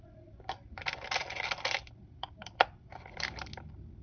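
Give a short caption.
Small plastic bowling pins of a tabletop toy bowling game being handled and stood up on the board: irregular plastic clicks and clatter, with a few short scraping stretches.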